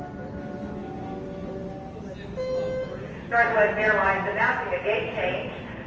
SeaTac Airport - SeaTac #2
Aboard the South Satellite shuttle subway train. I like the bilingual announcements but the ride is less than two minutes. I continued taping out to the concourse.
Washington, United States of America, 11 December 1998, 09:50